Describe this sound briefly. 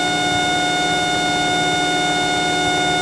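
Steady in-flight cockpit drone of a Cessna 172 single-engine light aircraft in its climb, with a steady high-pitched whine over it that does not change.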